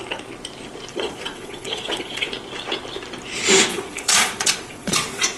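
Close-miked chewing of a seafood birria taco: soft, wet mouth sounds and small clicks, with a few louder short wet smacks between about three and a half and five seconds in.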